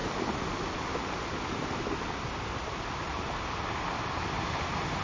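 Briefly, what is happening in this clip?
Ocean surf washing onto a beach: a steady rush of water that swells with each breaking wave and falls back.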